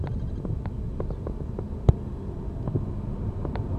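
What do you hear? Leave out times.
Outdoor street ambience.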